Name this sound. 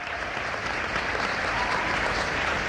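audience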